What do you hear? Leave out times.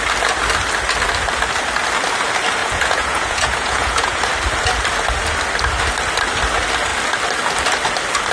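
Steady rain falling: a continuous hiss scattered with many separate drops ticking.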